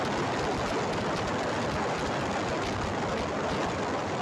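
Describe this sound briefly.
Loud, steady rush of wind and road noise while riding a motorcycle at speed, the wind buffeting the phone's microphone.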